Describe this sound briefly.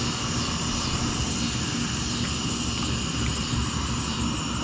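A steady evening chorus of crickets and other insects, with a low rumble underneath.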